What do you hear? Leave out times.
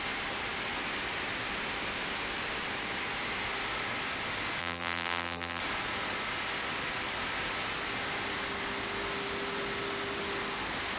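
Feed-processing machine running.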